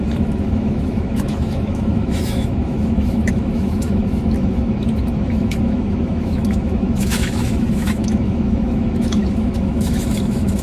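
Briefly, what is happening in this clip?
Steady low hum of a parked truck idling, heard inside the cab, with scattered short wet clicks and smacks of chewing a burrito.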